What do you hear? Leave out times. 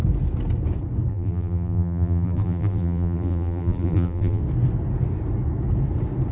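Car driving along a road, heard from inside the cabin: a steady low rumble of engine and tyres.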